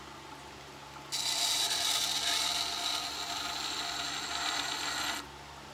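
Scissor blade clamped in a jig and ground against the turning stone of a WEN wet sharpening system, a test pass to check the bevel angle. A steady grinding rasp starts about a second in and lasts about four seconds, over the low hum of the running grinder.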